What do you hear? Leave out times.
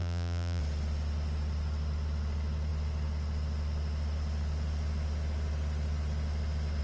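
A steady, unchanging low mechanical drone, like an idling engine or machinery running nearby.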